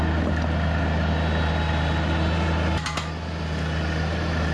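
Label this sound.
hydraulic breaker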